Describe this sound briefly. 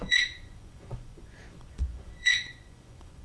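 GoGroove BlueSync TYM Plus alarm clock speaker beeping as its capacitive buttons are pressed.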